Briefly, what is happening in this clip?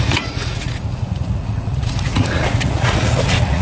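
Metal clinks, clicks and scrapes of new brake shoes and their stiff return springs being worked onto an ATV drum-brake backing plate, over a steady low rumble.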